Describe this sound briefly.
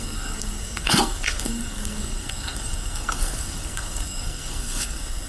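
A small dog moving about on a bed and being rubbed.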